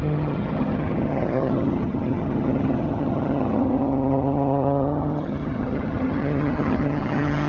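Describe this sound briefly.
Car engine and exhaust accelerating at highway speed, heard from inside a car. Its pitch climbs and steps with gear changes.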